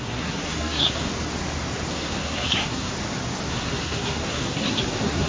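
Outdoor ambience: a steady low background hum with a few short, high bird chirps scattered through it.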